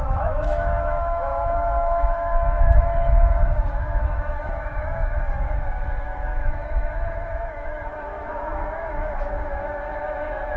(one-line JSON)
{"title": "Israel, Jerusalem, eastern Pisgat Ze'ev neighbourhood - muezzins calls for prayer and shooting sounds in north eastern Jerusalem", "date": "2016-11-18 16:43:00", "description": "by Lenna Shterenberg. Those sounds is from observation view in the eastern Pisgat Ze'ev Jewish neighbourhood to Shuafat refugee camp. While a muezzins calls for a prayer, you can hear also a sound of shootings.", "latitude": "31.82", "longitude": "35.25", "altitude": "725", "timezone": "Asia/Hebron"}